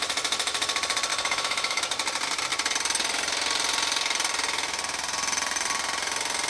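Hydraulic breaker mounted on a JCB mini excavator, hammering steadily and rapidly into reinforced concrete to break out damaged concrete during bridge pier repair.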